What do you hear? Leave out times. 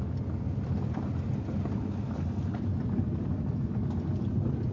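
Car driving along a gravel dirt road, heard from inside the cabin: a steady low rumble of engine and tyres, with scattered light clicks from the gravel.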